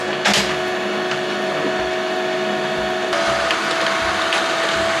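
HP LaserJet Pro CM1415fnw colour laser printer running as it prints a page: a steady whir whose note changes about three seconds in, with a sharp click about half a second in and a few light ticks.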